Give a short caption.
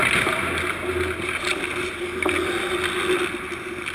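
Hockey skate blades scraping and carving across the ice, with several sharp cracks of sticks shooting pucks and pucks striking hard surfaces.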